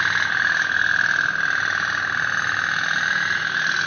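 Tin pop-pop toy steam boat running in a steel bowl of water, its candle-heated boiler making a rapid, steady putt-putt buzz.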